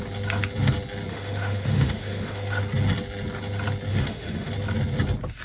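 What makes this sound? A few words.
sewing machine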